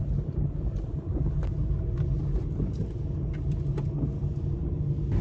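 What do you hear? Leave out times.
Car engine and road noise heard from inside the moving car's cabin, a steady low rumble whose engine note rises and falls as the car speeds up and slows.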